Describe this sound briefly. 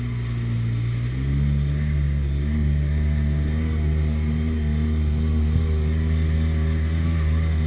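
Side-by-side UTV engine running while driving a rough trail.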